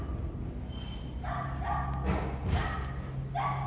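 A dog barking a few times, short pitched calls about a second apart, over a low steady hum.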